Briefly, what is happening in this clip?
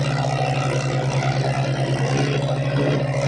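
Diesel tractor engines running hard and steady under load in a tractor pulling contest, with crowd voices around them.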